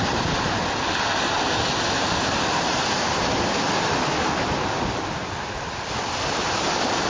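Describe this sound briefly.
Choppy lake waves breaking and washing over a shore of broken concrete slabs and rocks.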